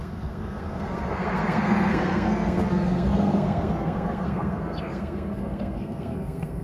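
A vehicle passing by: its road and engine noise swells over a couple of seconds and then fades away.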